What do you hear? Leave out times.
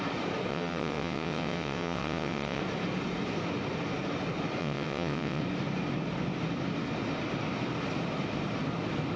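Loco-hauled passenger train running, heard from an open carriage window: a steady rumble of wheels on rail with the drone of the Class 73 electro-diesel locomotives working on their diesel engines at the head of the train.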